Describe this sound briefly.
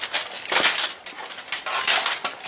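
Pieces of medieval armour clinking and rattling as they are handled and taken off: irregular metal clicks and taps, with a couple of sharper knocks.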